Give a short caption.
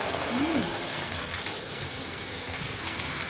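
A steady rushing hiss like rain.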